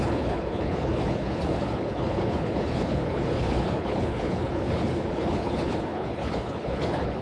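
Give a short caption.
Vintage IND R1-9 subway car running through a tunnel, heard from inside the car: a steady, loud noise of wheels and running gear with a faint, even hum beneath it.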